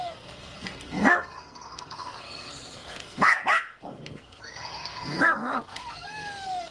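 Shih Tzu barking three times, about two seconds apart, at a moving toy she is wary of.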